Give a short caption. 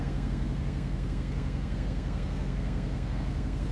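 An engine running steadily at an even speed, a low, constant throb with rapid regular pulsing.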